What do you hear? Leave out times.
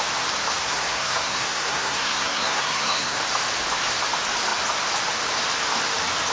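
Steady rain, an even hiss with no let-up.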